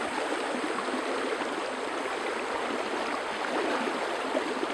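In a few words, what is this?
creek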